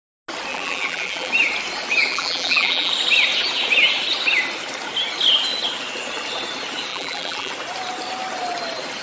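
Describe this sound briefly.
Steady rush of water from a small waterfall, with tropical forest birds calling and singing over it.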